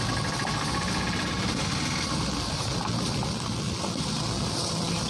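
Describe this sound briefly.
Dry cement lumps crumbled in the hands, powder sifting down into a basin: a steady gritty rustle with small sharp cracks now and then as pieces snap.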